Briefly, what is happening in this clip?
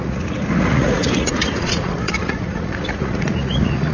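Scattered light metallic clicks and clinks from lug nuts being turned onto a steel wheel by hand and a wheel wrench's socket being fitted to them.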